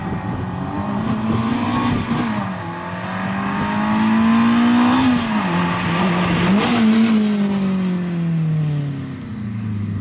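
Peugeot 205 Group N slalom car's four-cylinder engine revving hard as it passes close by, the pitch climbing and dropping several times with shifts and lifts. It then falls away in one long run-down as the car slows for the cones and settles into a low, steady note near the end.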